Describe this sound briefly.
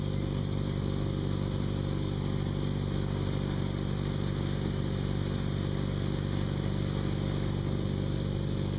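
A tow boat's engine running steadily as a low hum, over a constant rushing of water from the wake.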